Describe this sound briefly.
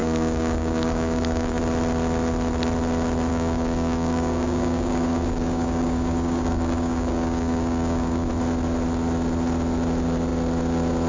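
Kawasaki KSR110's small single-cylinder four-stroke engine running hard on track, heard from the rider's helmet with wind rushing over the microphone.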